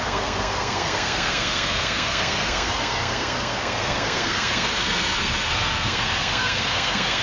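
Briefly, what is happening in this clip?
Artificial rock waterfall pouring into a shallow pool.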